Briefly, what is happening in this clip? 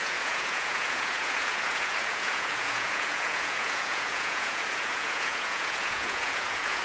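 Large concert audience applauding, a dense, even clapping that holds steady throughout.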